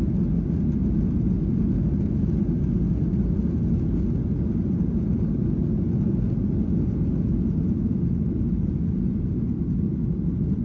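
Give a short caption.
Boeing 737-800's CFM56-7B jet engines at takeoff thrust, heard from inside the cabin as a loud, steady, deep rumble through the takeoff roll and lift-off.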